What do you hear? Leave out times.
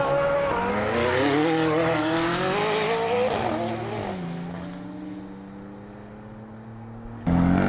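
Supercar engines accelerating hard in a run of separate pulls, each climbing in pitch through the revs and dropping back at the upshifts. The first is a Ferrari 458 Italia's V8 pulling away.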